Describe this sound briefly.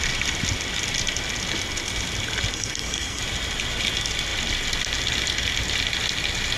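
Underwater crackling ambience of the sea: a steady sizzling haze of many fine clicks.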